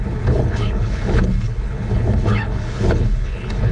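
Rowing eight under way at race pace: wind buffeting the microphone over water rushing past the hull, with several sharp knocks from the oars working in their oarlocks.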